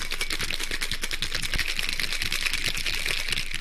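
Ice rattling in a cocktail shaker being shaken fast and steadily, a dense run of clicks.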